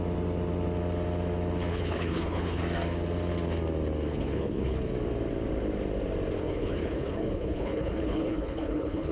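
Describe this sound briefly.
Wood chipper's gas engine running at speed while dried branches are fed in, with sharp cracking of wood being chipped.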